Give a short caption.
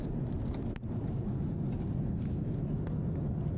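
Steady low rumble of a Boeing 787 Dreamliner's cabin in cruise flight: engine and airflow noise, even and unbroken.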